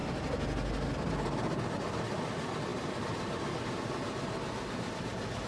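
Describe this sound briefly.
Automatic car wash running around the car, heard from inside the closed cabin: a steady loud rushing.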